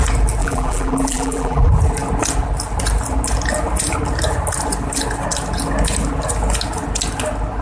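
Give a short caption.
Close-up chewing and wet mouth sounds from eating fried chicken, with many small clicks scattered throughout and light taps of a metal fork and spoon on a paper food tray.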